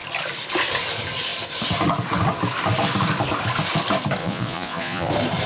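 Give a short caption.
Water running from a kitchen tap into a sink as a frying pan is washed under it.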